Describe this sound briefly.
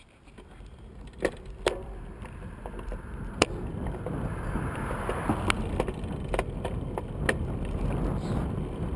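Bicycle being ridden along a smooth cycle lane.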